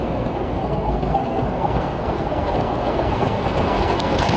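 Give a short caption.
Model train running on track, its wheels rumbling and clicking over the rails.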